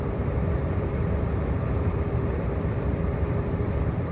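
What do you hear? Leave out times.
Steady roar of engines and rushing air heard inside an Airbus A320's passenger cabin in flight after takeoff, with one steady hum running through it.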